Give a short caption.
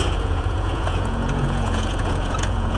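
A tracked armoured personnel carrier's engine running with a steady low drone.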